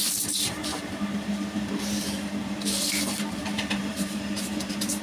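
A felt-tip marker and a tape measure scratching and rustling on paper, in two short bursts: a louder one at the start and a smaller one about three seconds in, with a few light ticks, over a steady low hum.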